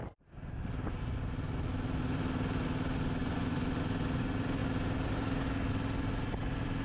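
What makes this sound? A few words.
motorcycle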